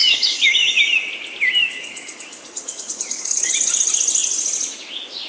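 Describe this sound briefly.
A bee buzzing close by.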